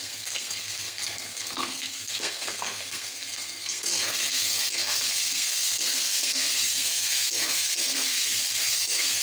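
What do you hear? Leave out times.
Boiled potatoes sizzling in hot oil in a metal kadhai, with a spatula stirring and scraping against the pan.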